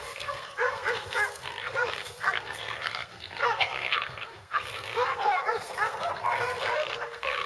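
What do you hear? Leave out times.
Hog-hunting dogs barking and baying without pause at a bayed hog, with the hog squealing among them.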